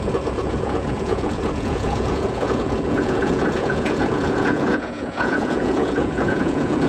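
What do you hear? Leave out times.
Drill press running, its large bit cutting through a metal engine bracket coated with cutting lubricant: a steady motor and cutting noise.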